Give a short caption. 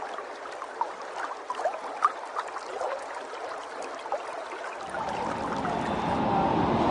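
Water trickling and bubbling, with many small pops and drips.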